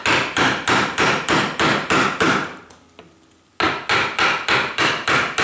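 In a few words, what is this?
mallet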